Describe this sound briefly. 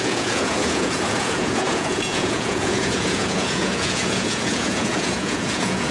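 Freight train of tank cars and a covered hopper rolling past close by, its wheels clicking and clacking over the rail joints.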